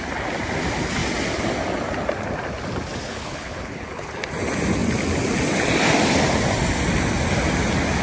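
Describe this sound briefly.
Black Sea waves breaking and washing up a pebble beach.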